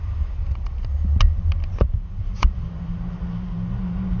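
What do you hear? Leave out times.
Wind from the flight buffeting the camera microphone on a tandem paraglider: a steady low rumble with scattered sharp clicks.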